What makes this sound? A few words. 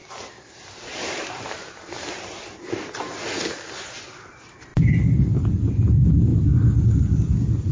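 thunder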